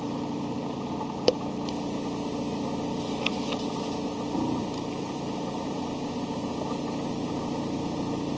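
Prusa Mendel 3D printer's stepper motors humming as they drive a Sharpie marker across paper, a set of steady tones whose pitch shifts about halfway through as the moves change. A single sharp click about one and a half seconds in.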